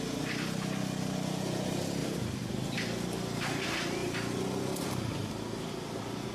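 A motor vehicle engine running steadily, a low hum that swells about half a second in and fades toward the end, with a few short, high sounds scattered over it.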